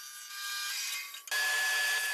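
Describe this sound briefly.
Bandsaw running and cutting through a sheet of plywood, its sound rising and falling as the wood is fed.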